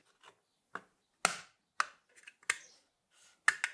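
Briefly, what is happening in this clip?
Small pliers and the thin sheet metal of an old toy pistol being taken apart: scattered metallic clicks and short scrapes as the fastening tabs are pried.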